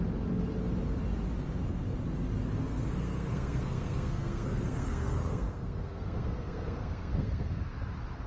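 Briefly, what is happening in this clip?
A scooter being ridden through city traffic: its small engine running steadily, with wind buffeting the microphone and the noise of surrounding cars and scooters.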